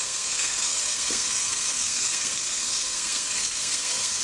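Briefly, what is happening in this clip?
Blended roasted-tomato and guajillo chile salsa frying in hot oil as it drips through a strainer into the pan: a steady sizzle.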